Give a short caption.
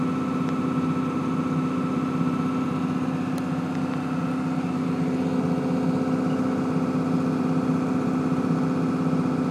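Grain bag extractor and its unloading auger running steadily under power while emptying a grain bag, a constant machine drone with a steady low hum.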